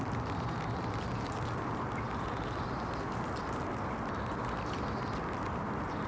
Contención Island Day 30 inner southwest - Walking to the sounds of Contención Island Day 30 Wednesday February 3rd
The Drive
The rain falls
a leaking gutter spills water
into a puddle
A wildlife haven against an old wall
bug hotels and a brush pile
at the base of the wall
A blue tit sits
at the top of a birch tree
oblivious to the rain
A blackbird alarms along the alley
passing me by inches
Car engine noise doesn’t travel
but the seethe of tyre noise does